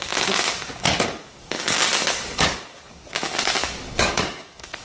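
Hand-held firework tubes spraying sparks with a hiss, broken by sharp pops as they fire: a close pair about a second in, one more midway, and another pair near the end.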